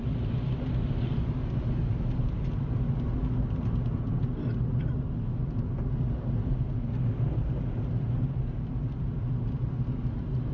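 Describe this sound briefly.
Inside a car driving on a rain-soaked road: a steady low rumble of engine and tyre noise, unbroken throughout.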